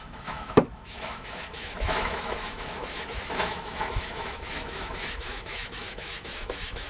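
Hand sanding of a painted wooden coffee-table top with sandpaper, rubbed back and forth in a quick even rhythm of about four strokes a second. There is a sharp knock about half a second in.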